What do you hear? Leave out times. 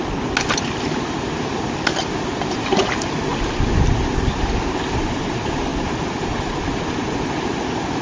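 Shallow stream running over rocks, with water splashing and stirring as hands work in it, and a few sharp clicks or knocks scattered through.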